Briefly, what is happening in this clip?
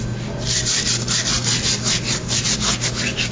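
Dried oregano rubbed between the fingers over a tray of seasoned pork.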